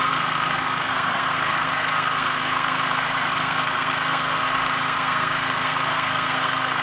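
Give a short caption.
Multipro GGA-3900 gasoline generator's engine running steadily at an even pitch.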